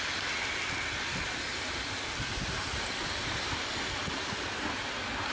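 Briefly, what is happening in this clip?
A passenger train hauled by a Romanian locomotive slowly approaches over station switches, giving a steady rumbling hiss with a few faint ticks from the wheels on the rails.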